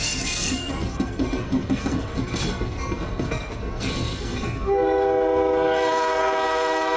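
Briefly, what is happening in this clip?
Diesel freight locomotive's air horn sounding a crossing signal as it approaches: a long blast, a short one, and another long one, the horn a chord of several steady notes.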